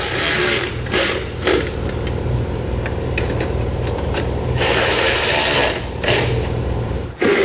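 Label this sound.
electric ratchet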